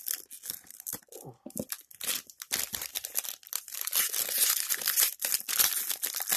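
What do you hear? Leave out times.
Trading-card pack wrappers being torn open and crinkled by hand.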